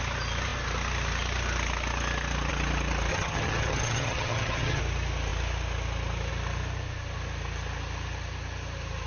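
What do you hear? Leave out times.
Mahindra 275 tractor's three-cylinder diesel engine running as the tractor drives over piled rice straw to thresh paddy. The engine grows louder and fainter in turns as the tractor circles the heap.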